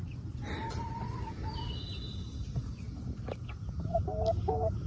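Domestic hen calling softly while being petted: one drawn-out note about a second in, then a run of short, repeated clucks starting about four seconds in.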